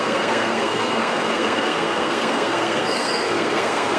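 R160 subway train pulling out of the station: a steady, loud rush of wheels on rail with a thin, high wheel squeal that stops about three seconds in.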